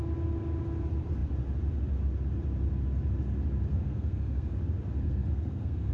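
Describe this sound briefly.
Cabin sound of a Mercedes-Benz 2442 coach under way: a steady low rumble of engine and road.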